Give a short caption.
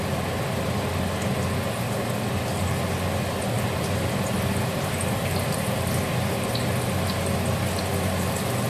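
Chickpea-flour fritters sizzling in shallow hot oil in a frying pan as they are laid in one by one.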